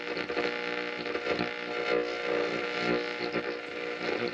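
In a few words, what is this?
radio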